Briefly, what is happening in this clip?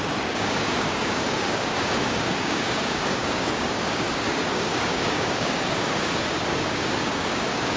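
The Rhine Falls, a large river waterfall, pouring over rocks in a loud, steady rush of water.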